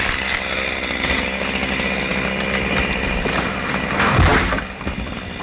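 Two-stroke chainsaw running steadily at an even speed. About four seconds in there is one loud, deep thump, the loudest sound here.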